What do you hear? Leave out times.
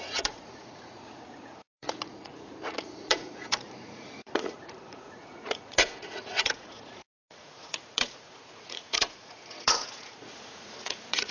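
Fingerboard on a wooden plank: sharp clacks of pops and landings, wheels rolling on the wood, and trucks scraping along a metal box and rail. Short takes joined with several abrupt cuts.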